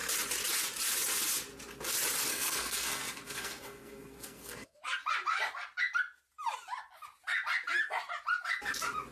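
Tissue paper and a gift bag rustling and crinkling as a present is unwrapped, then laughing from about five seconds in.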